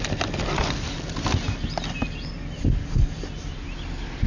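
Scattered clicks and knocks of scrap and odds and ends being handled and moved, with two heavier thumps about two and a half seconds in.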